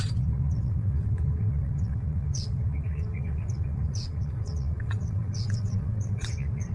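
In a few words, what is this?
babbler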